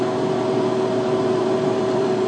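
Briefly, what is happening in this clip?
Steady electrical hum made of two held tones over a faint hiss.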